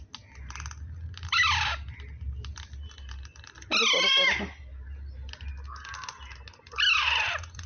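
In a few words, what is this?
parakeet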